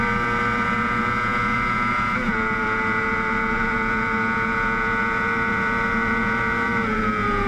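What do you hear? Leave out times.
Honda sport bike's engine heard from the rider's seat under hard riding.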